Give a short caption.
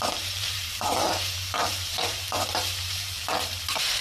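Chopped onions and green chillies sizzling in hot oil in an aluminium kadai.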